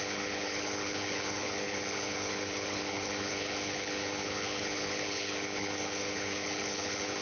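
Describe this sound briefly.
Hot air rework gun blowing steadily, an even rush of air over a steady motor hum, as it heats and softens the plastic of an e-rickshaw charging socket so its pins can be pulled out.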